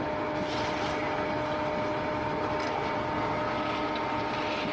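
Diesel locomotive engine idling with a steady hum.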